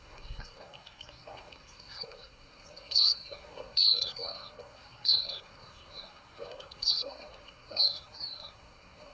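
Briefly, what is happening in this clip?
Small finches calling: many short high chirps and downslurred whistles.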